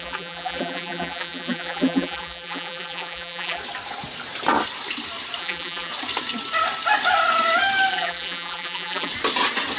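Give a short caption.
Chickens clucking and calling in short, bending calls several times.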